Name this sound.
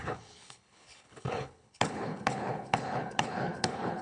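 mallet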